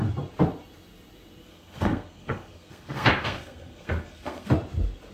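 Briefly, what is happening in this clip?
White wooden trim board knocking and bumping against the tops of the kitchen cabinets as it is pushed up into place: a run of irregular sharp wooden knocks.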